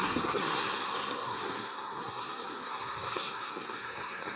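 Tubewell water gushing steadily into a concrete tank, with a loud splash about a quarter of a second in as a swimmer dives in, and a shorter splash about three seconds in.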